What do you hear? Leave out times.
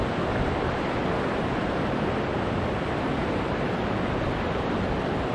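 Waterfall's steady rush of falling water, an even roar with no breaks.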